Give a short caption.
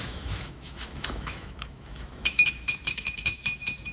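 Light taps and clinks of small nail-art tools, glass polish bottles and a silicone stamper being handled on a tabletop.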